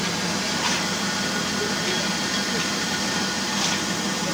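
Steady low drone from a standing locomotive, with a few faint clinks of coal being worked on the footplate.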